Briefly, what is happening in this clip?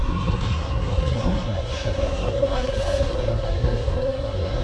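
Drag-lift (téléski) bottom-station machinery running: a steady mechanical whine over a low rumble, with scattered clacks from the tow hangers and lift gear.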